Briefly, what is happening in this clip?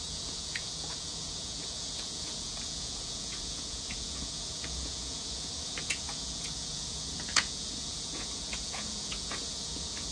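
A person drinking and eating.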